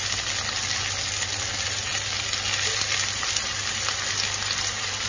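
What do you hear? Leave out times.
Spice-marinated brinjal (eggplant) slices shallow-frying in hot oil in a non-stick pan: a steady sizzle with dense crackling.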